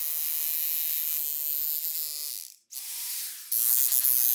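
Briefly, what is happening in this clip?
Corded electric jackhammer fitted with a homemade shovel-blade bit, running and driving the blade into lawn turf.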